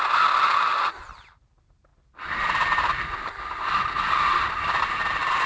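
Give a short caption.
Small electric drill spinning a rotary burr that grinds a groove along a crack in a cast iron plate, preparing the joint for brazing. The grinding comes in three long runs.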